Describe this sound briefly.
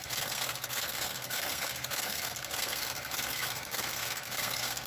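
Brother knitting machine's motor drive starting up and pulling the carriage back and forth across the needle bed.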